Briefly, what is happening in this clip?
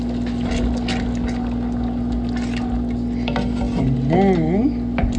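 Kitchen clatter.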